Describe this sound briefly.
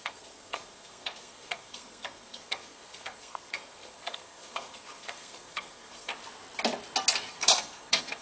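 Pendulum wall clock ticking steadily.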